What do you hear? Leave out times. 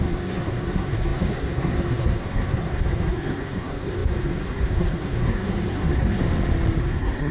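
On-board sound of a radio-controlled FPV model plane in flight: the motor and propeller whine under a steady rush of wind on the microphone.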